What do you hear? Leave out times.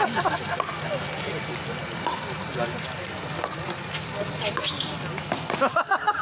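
A pickleball rally.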